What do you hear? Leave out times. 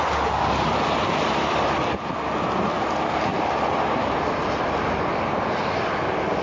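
Cars passing at speed one after another, among them classic open sports cars. Each engine swells as it approaches and falls away as it passes.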